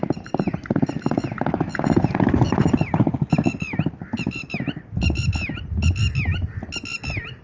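Hoofbeats of a galloping mare on a dry dirt track, growing louder as she passes close about two seconds in, then fading into the distance. From about three seconds in, a bird calls over and over, a short falling call about every two-thirds of a second.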